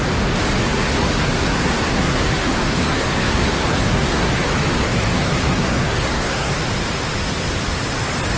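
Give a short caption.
Steady loud rushing noise of the twin 70 mm electric ducted fans and airflow on an A-10 Warthog RC model jet in flight. It is picked up by the onboard FPV camera microphone and carried over the analog video link, which adds hiss.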